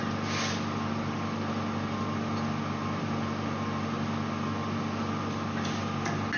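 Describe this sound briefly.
Hand hammer striking a hot steel knife blank on an anvil in runs of quick, evenly spaced blows, each blow ringing, with pauses between the runs.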